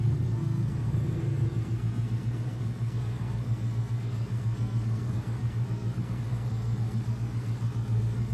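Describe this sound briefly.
1969 Plymouth Road Runner's 440 big-block V8 idling steadily through its dual exhaust.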